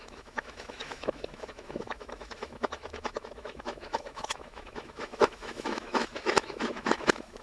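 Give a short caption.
Close-miked ASMR mouth sounds played backwards.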